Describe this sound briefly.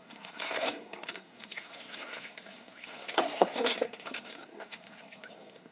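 Water poured from a pot and splashing into a stainless steel bowl of small fish as they are rinsed, in a few short bursts, with handling of the steel bowl.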